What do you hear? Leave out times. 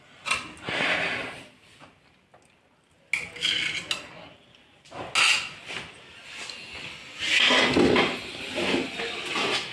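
Metal spoon clinking and scraping against plates and a pot as rice and stew are served out, in short separate clatters with quiet gaps between; the loudest clatter comes late.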